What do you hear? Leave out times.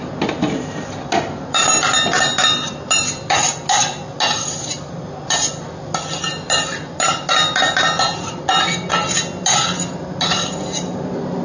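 Kitchen utensils clinking, tapping and scraping in quick irregular strokes as cooled milk paste is transferred into a mixer-grinder jar.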